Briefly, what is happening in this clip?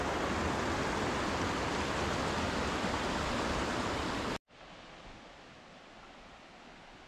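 Creek rushing over rocks.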